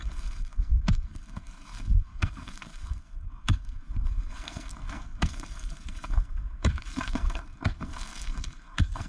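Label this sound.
pickaxe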